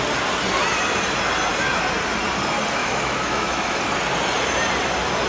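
Street traffic at an intersection: cars driving past in a steady wash of road noise, with people's voices faintly mixed in.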